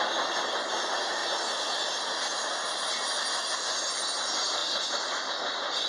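Freight cars of a BNSF mixed freight train rolling past at speed: steady noise of steel wheels running on the rails.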